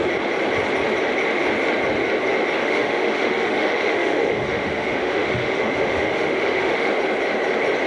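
Denver & Rio Grande Western ski train rolling past, its EMD F-unit diesel locomotives and then passenger coaches: a steady rush of wheels on rail with a constant high-pitched ring running through it.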